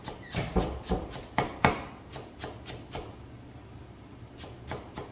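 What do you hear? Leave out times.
Chef's knife chopping fresh dill on a plastic cutting board.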